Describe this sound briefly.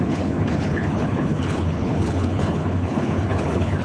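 71-154 (LVS-2009) tram heard from inside the car while running along the track: a steady low rumble of wheels on rails and running gear, with a few faint clicks.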